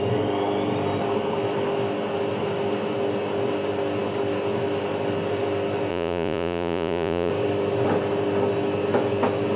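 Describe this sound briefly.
Electrolux TimeSaver washing machine running with a steady motor hum.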